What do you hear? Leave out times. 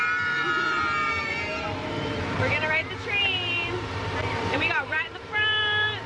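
Several children's high voices calling out long, drawn-out greetings in three stretches, over the steady low hum of a ride train's engine.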